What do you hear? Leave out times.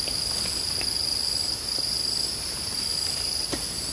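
Crickets chirping in rapid pulsed trills, several at once at different pitches.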